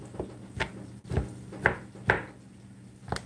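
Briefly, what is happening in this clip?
Chef's knife chopping cooked chicken on a plastic cutting board.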